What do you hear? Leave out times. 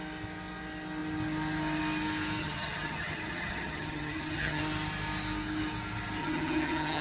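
Steady machine hum: several held tones over a low noise bed, shifting slightly in pitch a few times.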